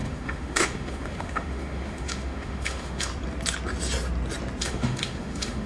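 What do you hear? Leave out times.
Close-miked mouth sounds of eating braised pig's trotters: biting and gnawing the tender meat and skin off the bone and chewing, with many small irregular wet clicks.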